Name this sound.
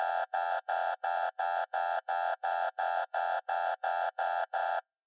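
alarm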